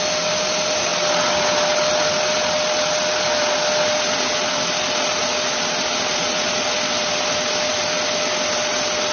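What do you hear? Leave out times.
Toughmaster 1000-watt wet and dry cyclonic vacuum running steadily, a rush of air with a steady whine.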